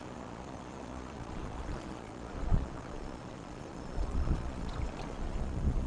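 Outdoor ambience of low rumble with wind gusts buffeting the microphone: one sharp bump about two and a half seconds in, then heavier, uneven buffeting from about halfway through. A faint steady high tone sits in the background.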